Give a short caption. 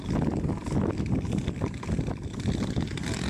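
Twin engines of a large radio-controlled PBY Catalina model running as it taxis across grass, under gusty wind buffeting the microphone with an uneven low rumble.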